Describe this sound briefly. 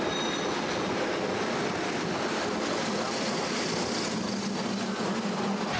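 Steady rumble and rattle of a rail car riding along street tracks, heard from on board.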